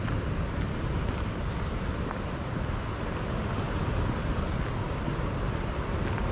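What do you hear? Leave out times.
Steady wind rumbling over the microphone outdoors, with a few faint ticks.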